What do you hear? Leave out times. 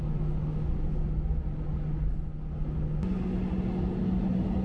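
Steady low rumble inside the cabin of an Airbus A320-214 on the ground before takeoff, its CFM56 engines running.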